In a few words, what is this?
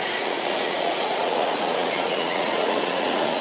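ambient noise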